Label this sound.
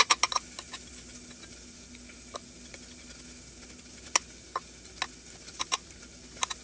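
clicks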